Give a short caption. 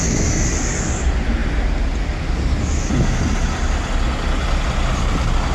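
Diesel engines of yellow Istanbul city buses running with a steady low rumble.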